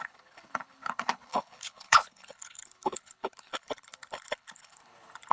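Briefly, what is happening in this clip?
Metal case of an Aracom PRX150-DAG attenuator being reassembled by hand: scattered clinks, clicks and knocks as the panels are handled and the screws driven in with a screwdriver.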